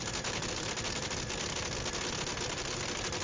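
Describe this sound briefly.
Top fuel dragster's supercharged nitro V8 idling, heard from right above the engine: loud and steady.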